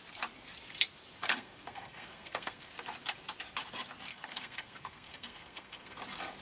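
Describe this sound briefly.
Dry bamboo strips rustling, scraping and crackling as they are wrapped tight around a bamboo pole to lash it, a long run of irregular clicks and snaps.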